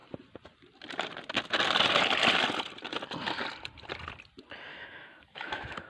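Close rustling and crackling of leaves and fern fronds brushing past, loudest about one to three seconds in, with a sharp click near the end.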